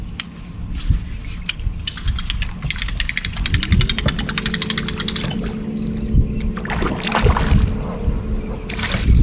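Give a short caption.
Mixed sounds in the boat.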